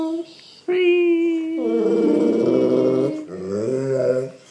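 A golden retriever howls along to a person's long, steady hummed note. The dog's howl comes in about two seconds in, wavering up and down in pitch, and ends with a short low swoop near the end.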